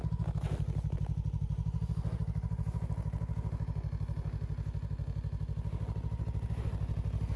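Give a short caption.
Ski-Doo Tundra LT snowmobile's Rotax 600 ACE three-cylinder four-stroke engine idling with a steady, even low rumble.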